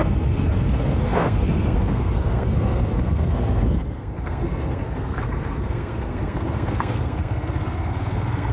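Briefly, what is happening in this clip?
Motorcycle riding: wind rushing over the microphone on top of the engine running.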